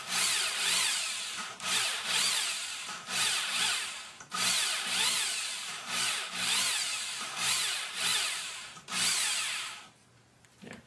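A cordless drill spins a valve against its seat in a Porsche 944 cylinder head with lapping (valve grinding) compound, running in reverse: the motor whines over a gritty grinding. It runs in spurts with a short break about every second, its pitch rising and falling, and stops near the end.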